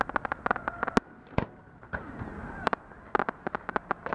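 Aerial fireworks bursting as a rapid series of sharp bangs and pops, in two quick clusters: one shortly after the start and one near the end.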